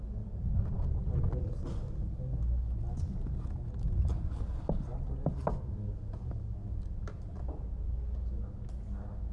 Nova Gorica, Slovenija, Bevkova Knjižnica - Brskanje Po Policah
Nova Gorica, Slovenia, 8 June 2017, ~16:00